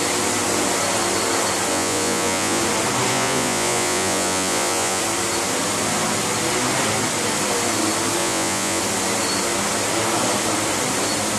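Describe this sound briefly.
A hexacopter's six electric motors and propellers running steadily with a dense whir, its pitch wavering slightly as the PID attitude controller varies the motor speeds to hold the craft level.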